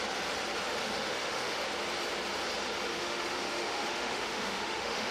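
Steady, unbroken machine noise from the Isuzu Giga street sweeper truck running, with a faint steady hum in the middle of it.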